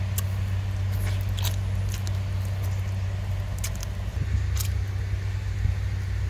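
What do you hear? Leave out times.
A man eating cooked chicken feet: scattered sharp clicks and cracks of chewing and biting the bony feet, over a steady low motor-like drone.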